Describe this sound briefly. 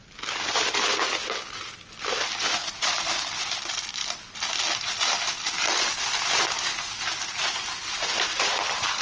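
Clear plastic shrink wrap crinkling and crackling as hands peel it off a packaged rug pad.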